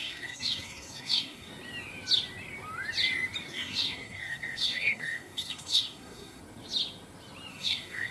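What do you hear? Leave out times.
Small garden birds chirping and twittering.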